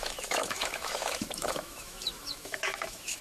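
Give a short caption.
Wet carrots and green beans being set down by hand into an enamel bowl: a string of short knocks and wet rustles.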